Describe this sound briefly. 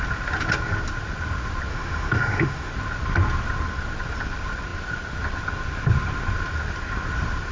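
Sailing yacht under way: a low rush of wind and water over the boat, with scattered clicks and knocks from the crew working the winch and lines. A faint steady two-note hum runs under it all.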